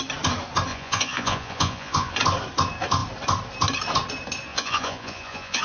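A flat metal spatula scraping and clinking against a metal kadai while stirring spiced chicken pieces, in an even rhythm of about three strokes a second.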